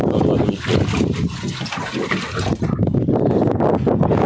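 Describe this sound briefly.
Wind buffeting the microphone: a loud, uneven rumble that dips and swells.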